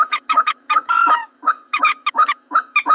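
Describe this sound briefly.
Common moorhen lure-call recording.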